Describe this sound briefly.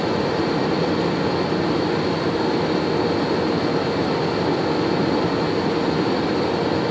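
Airliner cabin noise on approach to landing: a steady drone of engines and rushing air.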